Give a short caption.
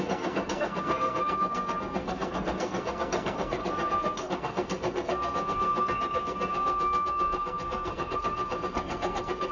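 Small narrow-gauge steam locomotive running along the track, heard from the footplate: a steady fast clatter of running gear and rails.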